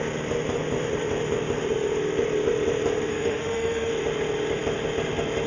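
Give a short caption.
Freshly installed JLO 399 two-stroke twin snowmobile engine running.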